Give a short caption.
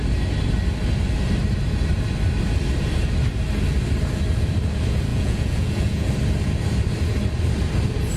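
BNSF freight train's cars rolling past close by: a heavy, steady rumble of wheels on rail, broken by sharp clanks now and then.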